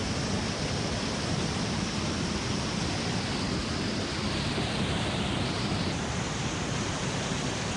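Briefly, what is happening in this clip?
Whitewater rushing steadily through and under a log jam, close by and loud, a continuous full hiss with no break.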